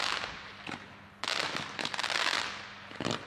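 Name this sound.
firework battery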